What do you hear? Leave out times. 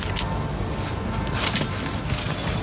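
Rustling and light handling noise of paper and cloth as a printed catalogue card and folded suit fabric are moved about on a table, in a few short bursts.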